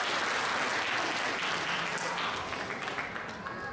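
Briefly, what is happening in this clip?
Audience applauding.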